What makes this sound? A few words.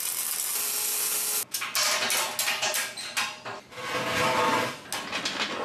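welding; steel pipe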